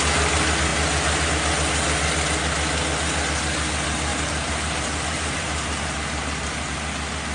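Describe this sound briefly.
Kubota SR40 mini combine harvester running steadily as it harvests rice, a continuous engine drone.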